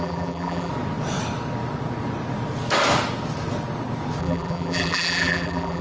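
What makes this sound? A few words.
barbell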